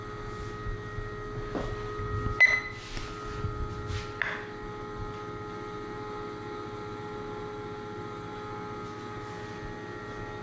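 Handheld infrared thermometer clicking twice as it takes new readings; the first click, about two and a half seconds in, has a short high beep. A steady hum runs under it.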